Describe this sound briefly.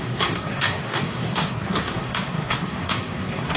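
Metal spatulas clacking and scraping on a flat-top hibachi griddle as food is stir-fried.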